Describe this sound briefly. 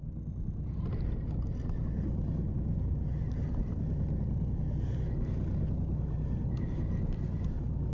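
Steady low rumble of a boat's 90 hp Evinrude E-TEC outboard motor running.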